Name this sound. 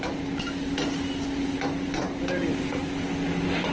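ladle and wok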